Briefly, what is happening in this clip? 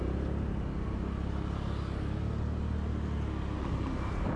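Motorbike engine running at a steady pace while riding, with wind and road noise.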